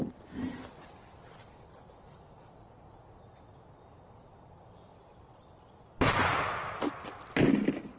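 A firecracker explodes inside a metal canister with a single loud bang about six seconds in, then a second loud crash about a second and a half later. A few small clicks come near the start.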